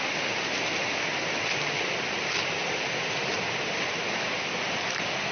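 Steady rush of a rocky forest stream flowing, with a few faint clicks and knocks scattered through it.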